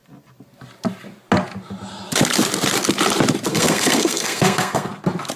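Handling noise: a sharp knock about one and a half seconds in, then about three seconds of dense rustling and clattering close to the microphone.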